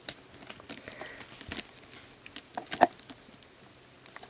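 Soft slime studded with small foam beads being pressed and handled by hand, giving faint scattered clicks and small crackles, with a louder click about three seconds in.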